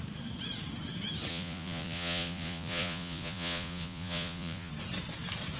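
Dry fallen leaves rustling and crackling in irregular bursts as the monkeys shift on the leaf litter, starting about a second in, after a few faint high chirps. A steady low rumble sits underneath.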